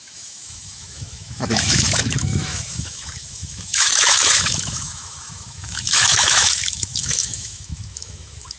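Shallow water in a flooded rice paddy sloshing and splashing in three separate bursts about two seconds apart, over a steady low rumble.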